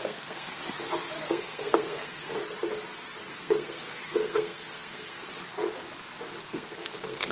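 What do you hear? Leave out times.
Pork, bean sprouts and yakisoba noodles sizzling in an electric skillet.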